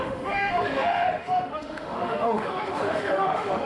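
Indistinct chatter of several voices talking over one another, with no single voice clear.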